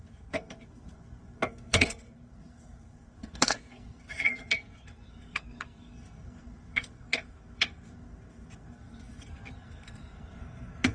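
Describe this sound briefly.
Irregular metallic clinks and knocks, a dozen or so sharp hits at uneven spacing.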